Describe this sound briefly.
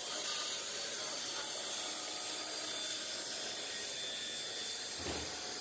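ES951 high-speed electrospindle on a KUKA robot arm milling a wooden block: a steady high-pitched whine over the rasping noise of the cutter in the wood, which swells and eases as the tool moves along its path.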